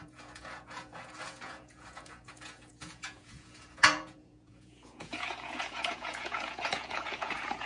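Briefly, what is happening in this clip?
Water running from a tap, with splashing.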